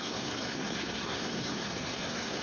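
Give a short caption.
Steady rain falling, a dense even hiss, with a few sharp taps of drops striking close by.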